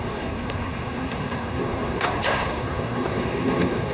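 Two sharp metallic clicks about a quarter-second apart, about two seconds in, with a few fainter ticks, from a T-handle wrench working the clamping screws of a lathe's tool holder to lock the cutting tool in place.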